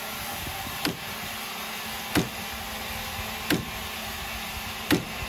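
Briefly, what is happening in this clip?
Steady machine noise.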